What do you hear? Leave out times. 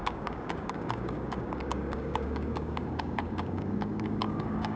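Tennessee Walking Horse's hooves clip-clopping on asphalt as it walks, a quick, even run of sharp hoofbeats.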